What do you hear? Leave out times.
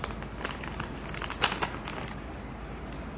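Plastic pouch of gummy jelly crinkling and crackling as it is handled and a piece is taken out.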